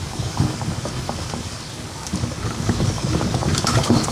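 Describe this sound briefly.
Spoon stirring thick cake batter in a bowl.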